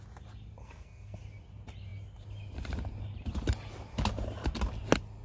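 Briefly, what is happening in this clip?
Hands pushing and working a rubber wiring-harness boot and grommet into a car's door jamb.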